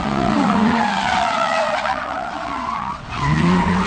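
Car engine revving hard with tyres squealing as the car is driven past at speed; the engine note falls over the first couple of seconds, then climbs again near the end.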